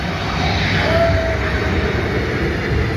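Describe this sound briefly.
Boeing 777's twin jet engines on final approach, passing low overhead.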